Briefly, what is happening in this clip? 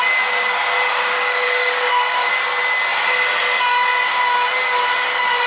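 Compact trim router running with a steady high-pitched whine, its bit cutting across a walnut slab as it is slid back and forth in a router sled to flatten it.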